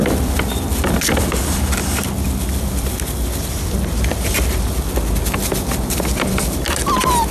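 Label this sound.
puppy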